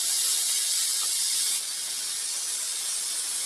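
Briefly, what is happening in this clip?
Water poured into a large aluminium pot of blended green chilli and coriander.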